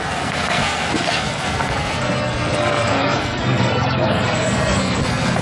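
A Jeep Grand Cherokee WJ's inline-six engine running as the SUV drives slowly over a dirt trail, its low engine note growing louder as it comes close, over a steady rush of outdoor noise.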